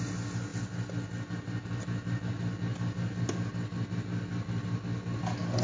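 Singer electric sewing machine running slowly: a low motor hum with a fine, even pulsing of the stitches. It speeds up and gets louder near the end.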